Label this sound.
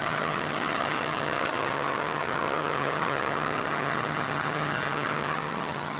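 traffic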